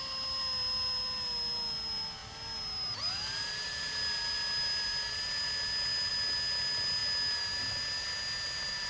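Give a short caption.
Electric drill running a 3/16-inch bit into the clamped aluminium top-end parts of a 7.3 Power Stroke injector, to cut a drain hole.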